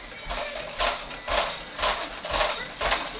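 A baby bouncing in a stand-type activity jumper, its frame and hanging toys rattling with each bounce, about two bounces a second.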